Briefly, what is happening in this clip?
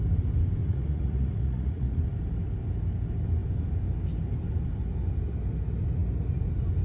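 Steady low rumble of a car driving, heard from inside the cabin: engine and road noise while moving.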